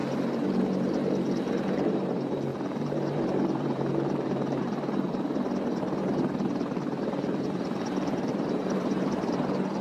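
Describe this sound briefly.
Several military attack helicopters running together as they lift off and hover low: a steady, loud rotor chop over their turbine engine noise.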